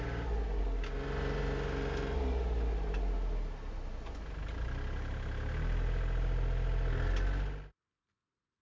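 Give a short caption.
Compact tractor engine running as the front loader hauls and spreads soil, its speed rising and falling, with occasional knocks.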